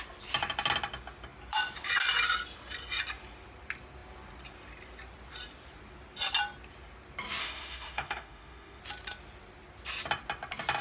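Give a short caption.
A metal spoon scraping and scooping along the bottom of a nonstick frying pan, with scattered sharp clinks of the spoon against the pan and plate as cooked buns are lifted out.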